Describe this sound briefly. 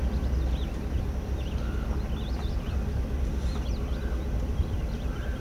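Outdoor ambience: wind rumbling on the microphone, with birds chirping and calling repeatedly in the trees.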